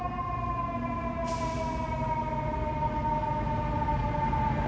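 Fire engine siren sounding as the rig drives off: a steady wail whose pitch falls slowly, over low traffic rumble. A hiss joins it suddenly about one and a half seconds in.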